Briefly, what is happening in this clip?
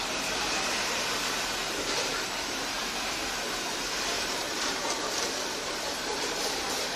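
Double-decker bus driving slowly past at close range, its diesel engine running with a steady, even noise.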